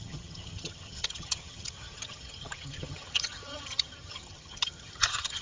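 People eating with their fingers: scattered lip smacks and sharp mouth clicks of chewing. A low wind rumble on the microphone at the start fades after about a second, and a short wavering buzz like a fly comes about three and a half seconds in.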